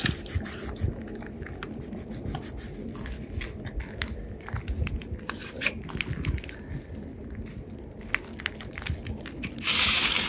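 A cat crunching dry food, a quick, irregular run of small bites and crunches, with a short louder burst of noise about nine and a half seconds in.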